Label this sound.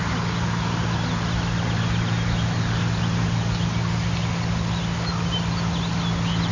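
birds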